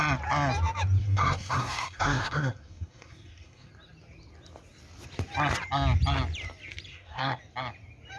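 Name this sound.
waterfowl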